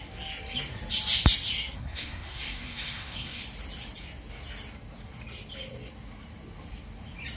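Young budgerigars chattering with harsh, scratchy chirps, loudest about half a second in and then fading to occasional small calls. Two sharp clicks come near the start.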